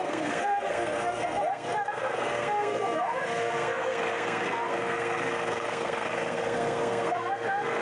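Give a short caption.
Kawasaki OH-1 twin-turbine helicopter flying past, its engines and rotors running with a loud, steady whine, with people's voices over it.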